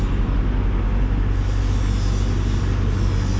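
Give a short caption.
A steady low rumbling drone with a constant hum, like machinery running, with no sharp knocks or cuts standing out.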